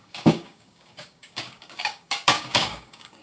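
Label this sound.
knife cutting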